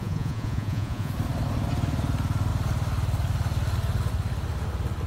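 An engine running steadily, a low rumble with a fast, even flutter.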